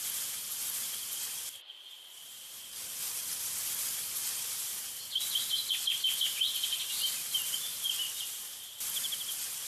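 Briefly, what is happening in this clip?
Outdoor grassland ambience: a steady high hiss and a thin continuous high tone.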